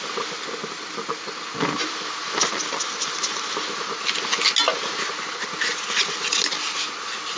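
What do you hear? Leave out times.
Hands handling small objects at a stove: irregular small clicks, scratches and rustles.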